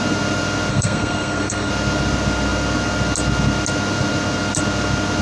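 Five faint, sharp clicks of a computer mouse button spaced irregularly over a few seconds, as sculpt strokes are made, over a faint steady electrical hum.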